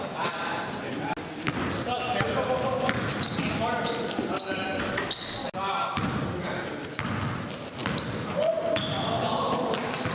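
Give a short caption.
Basketball bouncing on a gym floor during play, amid players' indistinct shouts and calls, echoing in a large gymnasium.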